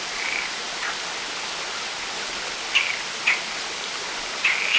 levada leading north from Funchal - frogs 2
another take on the omnipresent, croaking frogs during the levada walk towards Monte. stream flow going in a very intricate way.